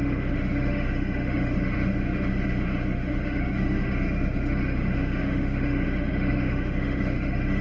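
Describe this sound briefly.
ATV (quad) engine running under way.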